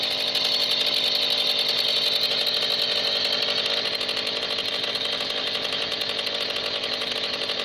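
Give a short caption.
A small single-cylinder moped engine runs at high revs, about 9,000 rpm on a laser tachometer.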